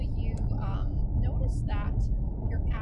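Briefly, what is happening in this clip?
A person's voice talking over a loud, steady low rumble that fills the lower range throughout.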